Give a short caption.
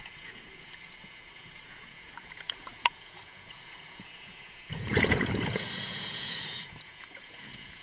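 Scuba regulator breathing underwater, heard through the camera housing.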